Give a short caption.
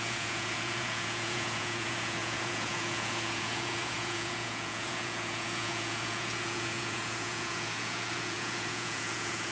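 Diesel engines of Astra concrete mixer trucks running steadily while unloading concrete, a loud even drone with a steady higher tone.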